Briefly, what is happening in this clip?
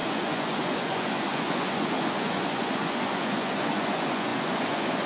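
Small ocean waves breaking and washing in over shallow surf: a steady, even hiss of surf with no single crash standing out.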